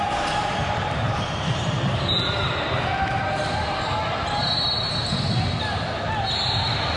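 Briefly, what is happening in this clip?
Basketball game sounds echoing in a large gym: a ball dribbling on the hardwood court, sneakers squeaking in short high chirps, and players and spectators calling out indistinctly.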